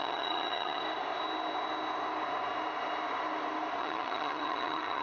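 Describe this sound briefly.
Boeing 747-400's four General Electric CF6 turbofan engines running at taxi power: a steady jet whine with several held tones over a constant rushing noise.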